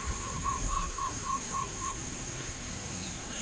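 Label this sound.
bird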